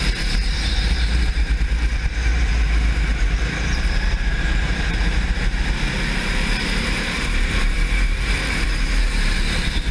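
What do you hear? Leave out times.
Onboard sound of a racing go-kart's engine running hard through laps of an indoor track, with a heavy low rumble and faint whines that rise and fall as the kart slows and accelerates through the corners.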